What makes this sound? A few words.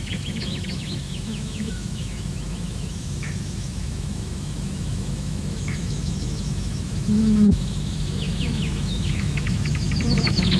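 songbird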